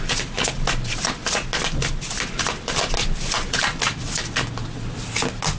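A tarot deck being shuffled by hand: a rapid, irregular run of crisp card clicks, several a second.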